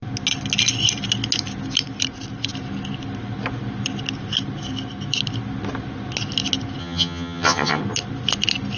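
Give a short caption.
Brass .30-06 cartridges clinking and clicking as they are pressed one by one into a steel M1 Garand en-bloc clip.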